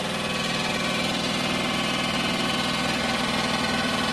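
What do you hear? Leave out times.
Hotpoint washing machine spinning at high speed: a steady motor whine with drum rumble.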